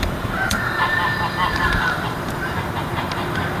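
A goose honking faintly in the background, with a single sharp click about a second in.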